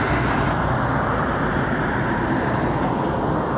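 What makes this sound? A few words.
tram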